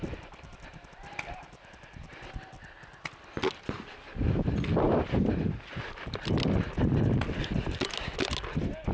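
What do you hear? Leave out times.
Pump paintball markers firing: sharp pops.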